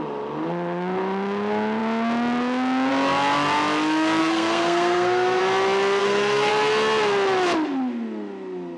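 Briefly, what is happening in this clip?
Porsche 991.2 GT3's naturally aspirated flat-six, through a JCR titanium exhaust, making two full-throttle dyno pulls.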